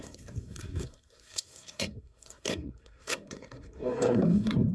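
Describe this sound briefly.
Hands squishing and folding slime mixed with sequins and glitter.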